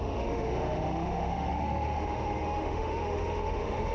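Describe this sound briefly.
KTM 1190 Adventure's V-twin with an aftermarket Wings exhaust, running under way with wind rush.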